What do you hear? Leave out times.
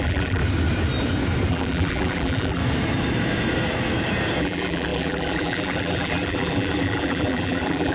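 Freight train rolling past close by: a steady rumble of cars and wheels on the rails, with a thin high squeal from the wheels.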